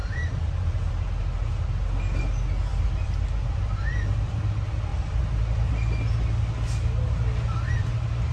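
Steady low rumble of road traffic under an even hiss, with a short rising chirp repeating about every four seconds.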